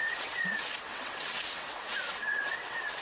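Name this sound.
bird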